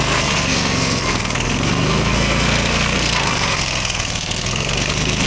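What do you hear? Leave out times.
Homemade go-kart's small engine running under throttle, its pitch rising and falling again and again as the kart speeds up and slows while driving around.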